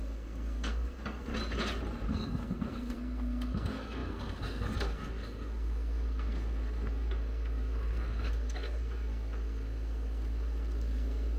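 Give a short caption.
Hyundai R170W wheel excavator's diesel engine running steadily under hydraulic load, its note rising briefly now and then.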